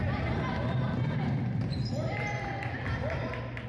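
Basketball being dribbled on a hardwood gym floor, bouncing repeatedly as the player brings it up the court.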